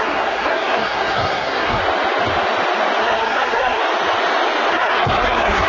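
Large arena crowd, a steady din of voices, with a single knock about five seconds in and the crowd then swelling into a cheer near the end, as the free throw is made.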